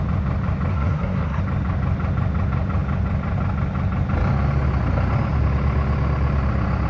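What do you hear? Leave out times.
Farm tractor's diesel engine running steadily in deep mud.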